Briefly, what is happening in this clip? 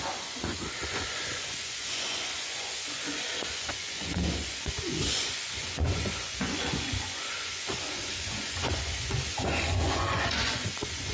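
Irregular knocks and clicks with several short hissing swishes, from a sewer inspection camera's push cable being fed down the line and handled.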